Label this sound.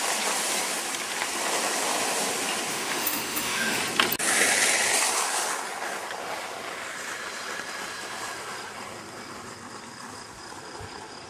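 insects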